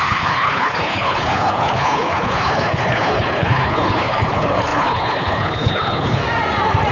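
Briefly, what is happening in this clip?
Echoing din of a multi-court indoor volleyball hall: volleyballs being struck and bouncing on hardwood floors as scattered sharp knocks, over the steady chatter of many voices.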